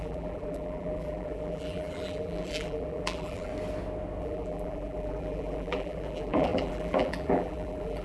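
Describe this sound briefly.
A metal spoon knocking and scraping against a plastic tub, a glass jar and a mixing bowl as sour cream and a spoonful of soda are added to a dough.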